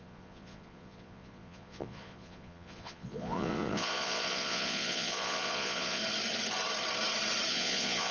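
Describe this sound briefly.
Wood lathe spinning a spalted ash log while a turning tool cuts into it, making a loud, rough, rasping cutting sound.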